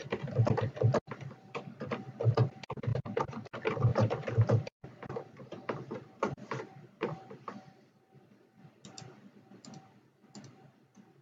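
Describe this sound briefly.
Typing on a computer keyboard.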